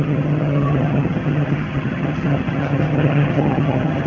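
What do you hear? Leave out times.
Distant rumble of the Space Shuttle's rocket exhaust heard from the ground, low and noisy, growing steadily louder.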